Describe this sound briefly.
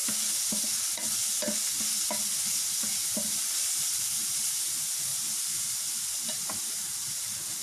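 Shredded ginger and chopped aromatics frying in hot oil in a stainless pan, stirred and scraped with a wooden spatula.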